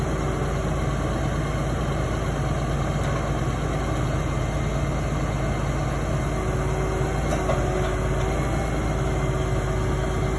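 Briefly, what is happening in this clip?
Tractor engine running steadily while it powers the hydraulic crane of a Sedlmayer RW-HS-18 forestry trailer loading logs. A steady whine drops out and comes back several times as the crane moves.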